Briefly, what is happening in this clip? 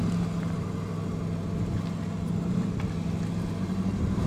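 1977 Chrysler Town & Country wagon's 440 V8 running steadily as the car drives by.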